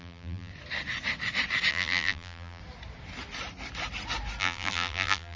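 Small hand saw cutting through a wooden branch in quick, even strokes, in two runs with a short pause between them, and a sharp knock near the end.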